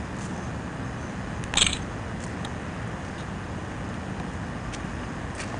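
Handling noise of a handheld camcorder over a steady low hum and hiss, with a few faint clicks and a short scraping hiss about one and a half seconds in.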